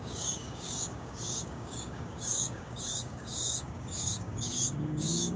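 Insect chirping in a steady rhythm, about two short high-pitched pulses a second. A low drawn-out sound enters near the end.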